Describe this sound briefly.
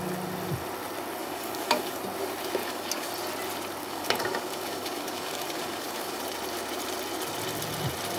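Minced shallots, garlic and diced tomato sizzling steadily in butter and lemon juice in a saucepan, with a few sharp clicks and pops.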